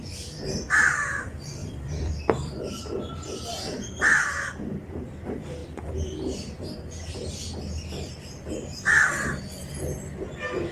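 A bird calling: three short calls spaced a few seconds apart, over faint ticks and rustling.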